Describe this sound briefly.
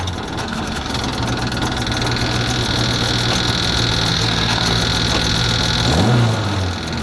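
Rally car engine idling, heard from inside the cabin, with two quick throttle blips that send the revs up and let them drop back.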